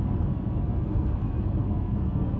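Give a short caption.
Steady low rumble of a car driving on a snowy winter road: engine and tyre noise running evenly throughout, with no sudden changes.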